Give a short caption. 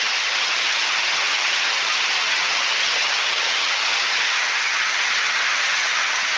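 Fireworks going off in a dense, unbroken barrage of crackling and bangs, very loud.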